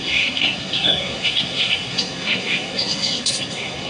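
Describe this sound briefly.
Small birds singing, a quick run of chirps and trills.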